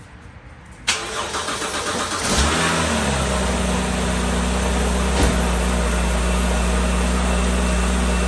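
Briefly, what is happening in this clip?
BMW 328xi straight-six engine started: brief cranking.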